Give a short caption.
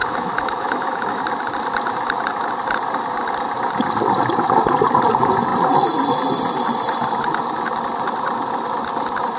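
Underwater sound recorded on a scuba diver's camera: a steady crackling hiss.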